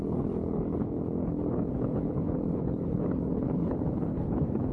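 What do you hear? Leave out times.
Motorcycle engine droning at a steady cruising speed, under a constant rush of wind noise across the microphone.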